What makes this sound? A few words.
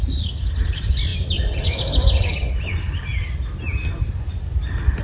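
bird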